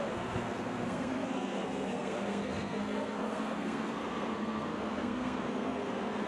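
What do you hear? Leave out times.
A pack of dirt-track stockcars racing, their engines making a continuous dense din whose pitch keeps rising and falling as the cars accelerate down the straights and lift for the corners.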